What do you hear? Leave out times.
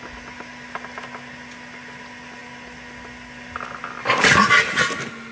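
A faint sustained note from the show's accompaniment.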